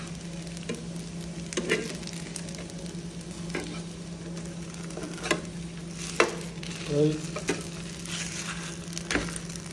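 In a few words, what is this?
frying food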